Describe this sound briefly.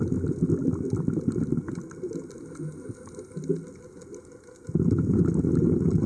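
Scuba diver's regulator breathing heard underwater.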